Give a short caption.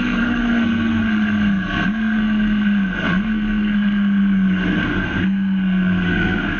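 Engine of a fast-moving vehicle running at high, steady revs, dipping briefly in pitch several times as it lifts or changes gear, easing down through a longer slowdown mid-way and climbing back up.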